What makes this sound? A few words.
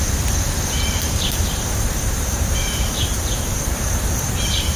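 sparrow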